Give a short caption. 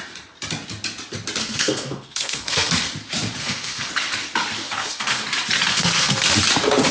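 A dog's claws and paws clattering on hardwood stairs as it goes down them, a rapid, uneven run of clicks and taps with a few short pauses.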